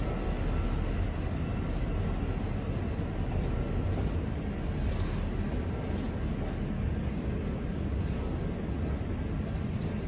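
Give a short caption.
Grain train's hopper wagons rolling past close by: a steady rumble of wheels on rail.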